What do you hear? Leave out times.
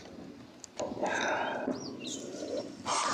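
Light clicks and scrapes of a screwdriver working a hose-clamp piston ring compressor around a piston, with birds chirping now and then.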